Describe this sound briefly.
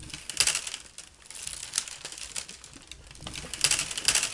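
Willow rods being woven into a basket by hand, creaking and crackling in quick, irregular clicks. Faint, starting after a short silence.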